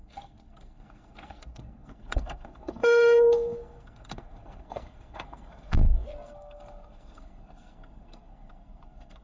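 Small clicks and rattles inside a stopped car, with a short loud beep about two and a half seconds in and one heavy thump about five and a half seconds in.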